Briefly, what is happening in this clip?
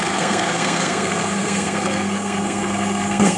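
Small clicks and knocks of wooden parts being handled and fitted into an MDF jig.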